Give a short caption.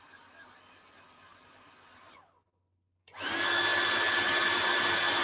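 Handheld electric hair dryer blowing on a Powertex-coated leaf to dry the wet Bister so it crackles: a steady rush of air with a high motor whine.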